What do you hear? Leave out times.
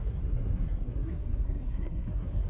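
Wind rumbling on the microphone over the wash of the sea around a small wooden fishing boat, steady throughout, with a few faint clicks.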